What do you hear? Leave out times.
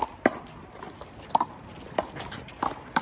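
A handball rally.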